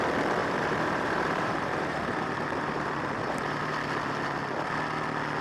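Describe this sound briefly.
Matchless G50 single-cylinder four-stroke racing engine under hard acceleration, its pitch rising in long sweeps and dropping briefly at each upshift.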